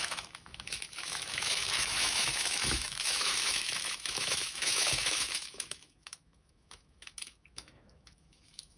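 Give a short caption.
Small plastic bags of diamond-painting drills crinkling and rustling in bouts as they are picked up and sorted, with a couple of soft knocks.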